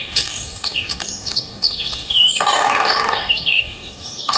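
Great spotted woodpecker drumming on a hollow tree trunk as its courtship display: two short, very rapid rolls, the first about halfway through and the second starting near the end. Small birds chirp and sing throughout.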